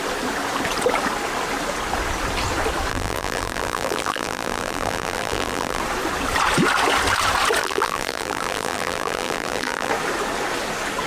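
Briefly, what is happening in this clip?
Shallow stream trickling faintly, broken a few times by small splashes of hands in the water and sharp clicks of snail shells dropped into a clay pot.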